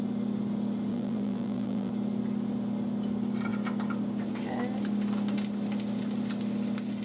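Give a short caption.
Sausage links sizzling as they are laid one by one into hot olive oil in a stainless steel pan.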